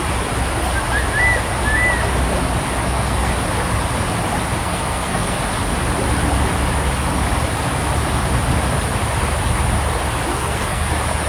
中路坑溼地, 桃米生態村 - Bird and Stream
Bird and Stream
Zoom H2n MS+XY